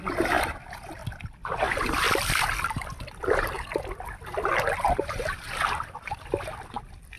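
Shallow water sloshing and splashing in irregular swishes about once a second as a man wades and sweeps a bamboo stick through it, beating the water to drive small fish into set nets.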